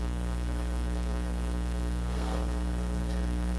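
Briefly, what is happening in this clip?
Steady electrical mains hum with a ladder of even overtones, unchanging, from the microphone and sound-system chain.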